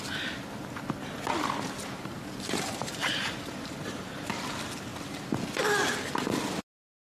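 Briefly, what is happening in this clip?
Tennis rally on a grass court.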